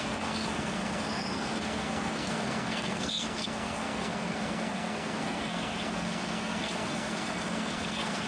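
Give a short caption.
Wirtgen W 250i cold milling machine running and milling the old asphalt pavement.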